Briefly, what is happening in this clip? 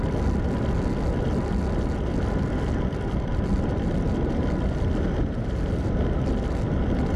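Wind rushing over the microphone of a handlebar-mounted camera on a road bike descending a mountain pass at speed: a loud, steady, deep rush with a faint steady thin tone under it.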